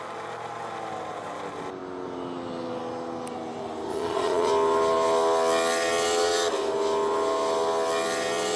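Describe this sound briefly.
Racing motorcycle engines at speed, in several spliced recordings that cut abruptly from one to the next.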